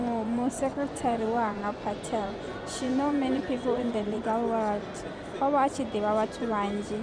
Park Station, Johannesburg, South Africa - The struggle is my life...
For these recordings, I asked people in the inner city of Johannesburg, Park Station and Alexandra Township to read sentences from Nelson Mandela’s biography ‘Long Walk to Freedom’ (the abridged edition!) but translated on the spot into their own mother-tongues...
These are just a few clippings from the original recordings for what became the radio piece LONG WALK abridged.
and these clippings of previously unreleased footage from the original recordings made on a borrowed mini-disc-recorder in Park Station Johannesburg…
LONG WALK abridged first broadcast across the Radia-Network of independent stations in January and February 2007.